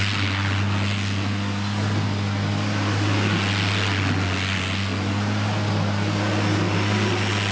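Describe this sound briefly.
Polaris Sportsman 700 ATV engine running hard as the quad spins donuts in the snow.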